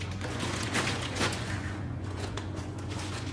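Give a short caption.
Plastic food bags crinkling and rustling in irregular bursts as they are handled and packed into a wire basket, over a steady low hum.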